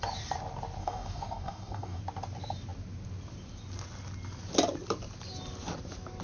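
Light clicks and knocks from hands working on a Stihl S10 chainsaw and its parts, with the sharpest knock about four and a half seconds in.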